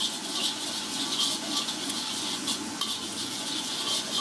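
Nasi goreng (fried rice) sizzling in a steel wok while a long-handled metal spatula stirs and scrapes it in quick repeated strokes, two to three a second. A sharp clink of the spatula sounds about three seconds in.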